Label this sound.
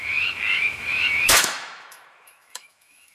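pistol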